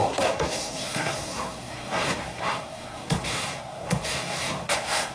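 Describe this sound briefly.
Handling noises as socks are pulled on: scattered knocks and bumps on a wooden bench with clothing rustling, a Bernese Mountain Dog moving against the person.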